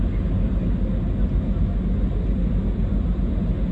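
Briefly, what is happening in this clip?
Steady low rumble heard on the open deck of the Tokai Kisen ferry Salvia Maru as it moves slowly alongside a pier, with ship's engine noise mixed with wind on the microphone.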